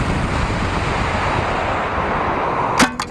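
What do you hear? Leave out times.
Onboard-camera audio of a hobby rocket in flight.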